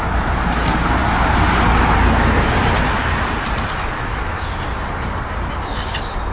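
Road traffic: the rushing noise of a passing vehicle, which swells about one and a half seconds in and then slowly fades over a low rumble.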